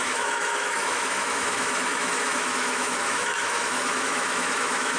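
Milling machine running steadily as a twist drill cuts a hole through a mild steel vise jaw: an even mechanical hum with a few steady tones.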